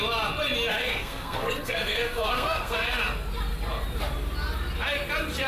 Minsheng Rd., Houli Dist., Taichung City - Selling fish sound
traditional markets, vendors selling sound, Selling fish sound
Taichung City, Taiwan, 22 January